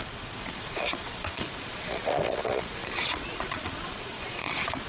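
Trading cards being handled and slid from one to the next: scattered light clicks and taps of card stock, with a soft rustle about halfway through.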